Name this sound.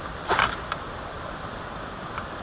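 ambient noise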